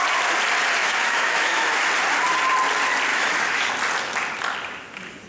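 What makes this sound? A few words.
applause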